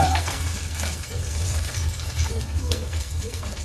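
A sharp knock of a wooden spoon against a metal pot right at the start, then soft dabbing and scraping as thick curry-ketchup sauce is spooned onto sliced sausage, over a faint steady crackling hiss.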